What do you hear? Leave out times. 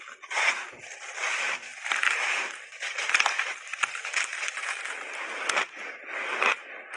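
Crunching and crackling of chunks of purple ice being bitten and chewed.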